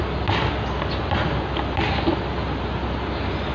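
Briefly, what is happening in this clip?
A basketball bouncing on a hard outdoor court as it is dribbled: sharp bangs in short runs, with pauses between them.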